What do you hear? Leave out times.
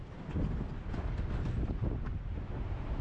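Wind buffeting an action camera's microphone: a heavy, low rumbling noise that swells and eases in gusts.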